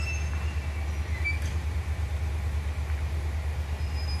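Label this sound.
diesel train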